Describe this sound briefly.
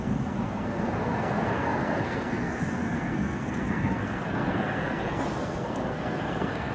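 Steady highway traffic noise from passing vehicles, rising and falling gently.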